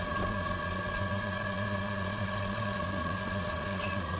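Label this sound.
auger motor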